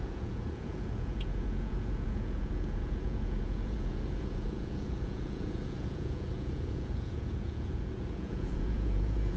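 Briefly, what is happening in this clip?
Steady low road and engine rumble of a moving car, heard from inside the cabin.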